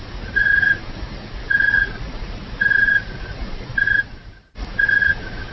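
An owl tooting: one short whistled note at the same pitch, repeated about once a second. The recording drops out for a moment about three-quarters of the way through.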